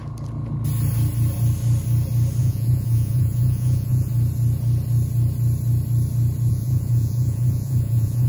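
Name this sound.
airbrush compressor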